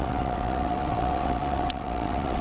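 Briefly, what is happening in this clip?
Amana Distinctions heat pump unit running, with a steady hum from the compressor and fan.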